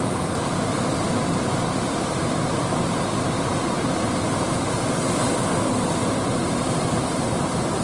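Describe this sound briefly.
Heavy surf breaking along the shore, a steady, unbroken noise of the sea with a low rumble underneath.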